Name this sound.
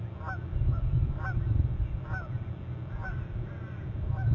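bird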